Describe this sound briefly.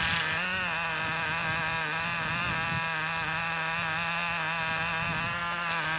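Traxxas T-Maxx RC monster truck's two-stroke nitro glow engine, revving up and down in a high, buzzing whine as the truck drives.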